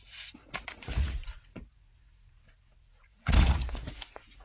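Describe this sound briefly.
Clicks, scraping and rustling as a snow-covered car door is unlatched and opened and someone climbs in.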